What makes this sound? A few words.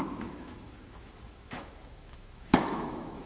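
tennis ball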